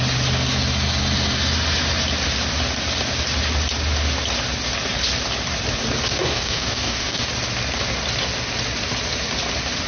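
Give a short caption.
Steady rain falling, with scattered drop taps.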